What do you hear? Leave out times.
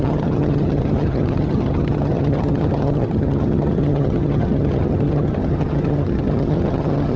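Heavy wind rushing over the microphone of a sport motorcycle at road speed, with the engine's steady drone underneath.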